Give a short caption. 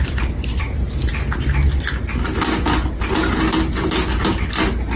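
Shiba Inu crunching dry kibble a piece at a time: faint, crisp crunches in quick clusters, over and over.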